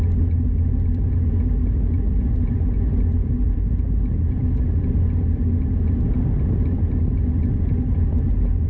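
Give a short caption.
Wind buffeting a bike-mounted action camera's microphone while riding, a loud steady low rumble mixed with tyre noise on smooth pavement.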